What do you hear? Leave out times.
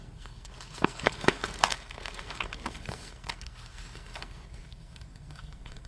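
A plastic granola pouch crinkling and crackling as it is handled and scratched with fingernails close to the microphone.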